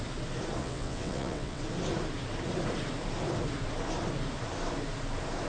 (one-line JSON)
{"title": "VÅRDKASBACKEN, Härnösand, Sverige - by the windmill", "date": "2020-09-18 15:33:00", "description": "Recorded on a windy day at the wind turbine up at Vårdkasen in Härnösand. The recording was made with two omnidirectional microphones", "latitude": "62.61", "longitude": "17.95", "altitude": "134", "timezone": "Europe/Stockholm"}